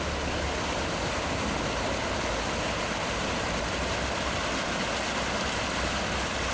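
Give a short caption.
Passenger ferry's engine hum and the rush of its bow wave, growing steadily louder as the boat approaches.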